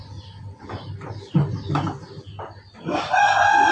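A rooster crows once, a single call of just over a second near the end. Faint taps and rustling come before it.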